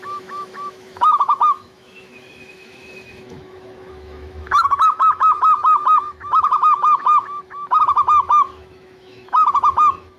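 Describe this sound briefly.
Zebra dove (perkutut) cooing: repeated phrases of quick staccato coo notes, each phrase usually opening with a louder note, with short pauses between phrases.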